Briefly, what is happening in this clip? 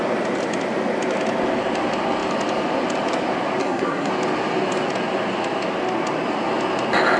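G-scale model train rolling past on its track, a New York Central diesel hauling passenger and hopper cars, its wheels running over the rails against the hall's background noise.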